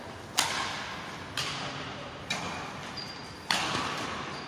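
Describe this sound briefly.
Badminton rally.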